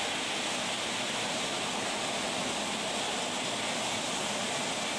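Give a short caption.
Steady, even rushing noise of a rotary bottle filler running, with liquid flowing into plastic bottles. There are no distinct clinks or knocks.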